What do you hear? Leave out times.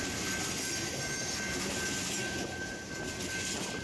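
Empty coal gondolas of a Union Pacific freight train rolling past close by: a steady rumble and rattle.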